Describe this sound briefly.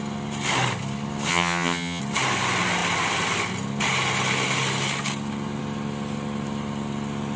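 Electric banana-stem chopper, a 2.2 kW, 220 V motor-driven cutter, running with a steady hum. As banana stalks are fed in there are several long spells of loud shredding noise, and the motor's pitch dips under the load and recovers between feeds.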